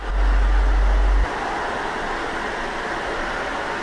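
Water discharging hard from the relief valve of a reduced pressure zone backflow preventer: a steady rushing spray, with a deep rumble under it for the first second and a half. The discharge is the sign that water has got into the zone at a pressure equal to the pressure coming in.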